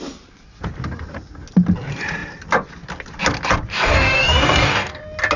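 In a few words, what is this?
impact wrench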